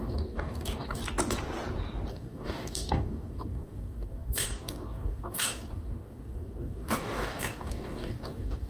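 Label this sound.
chewing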